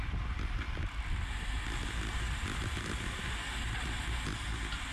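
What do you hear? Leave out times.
A bicycle on the move in a race: wind buffeting the microphone and road rumble, with scattered small clicks and knocks from the bike over the road.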